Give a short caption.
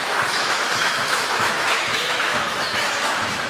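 Spectators in a gym clapping and cheering, with voices mixed into the crowd noise.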